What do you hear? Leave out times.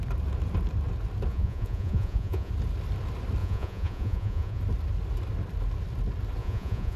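Heavy rain falling on a car, heard from inside the cabin over a steady low rumble from the moving car.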